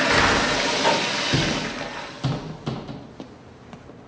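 A toilet flushing in a tiled restroom: a rush of water that swells and then fades away over about three seconds, followed by a few light knocks.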